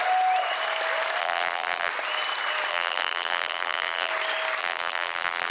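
Audience applauding steadily, with a few long held cheers over the clapping.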